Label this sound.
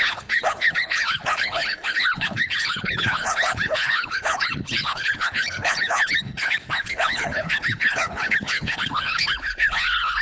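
animal calls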